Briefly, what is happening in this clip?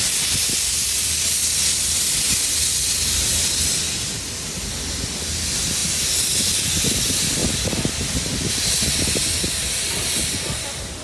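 A steam locomotive venting steam from its cylinders as it moves slowly out of the shed.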